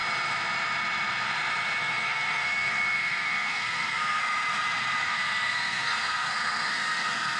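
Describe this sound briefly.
Boeing 767-300ER's twin turbofan engines running at low power as the airliner taxis and lines up on the runway.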